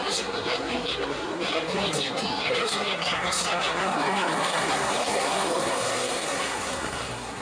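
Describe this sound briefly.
Super late model race cars' V8 engines running hard around a short oval.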